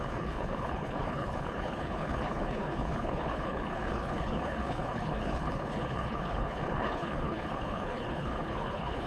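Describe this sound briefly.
Steady road noise inside a car cabin at about 90–100 km/h: tyre roar and engine drone, heard through the dashcam's microphone, with no change in pitch or level.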